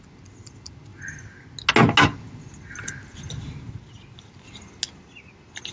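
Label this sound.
scissors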